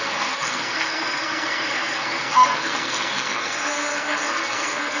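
Ord Bot 3D printer running a print: its stepper motors whir steadily as the extruder head travels over the heated bed. A short, louder tone stands out a little over halfway through.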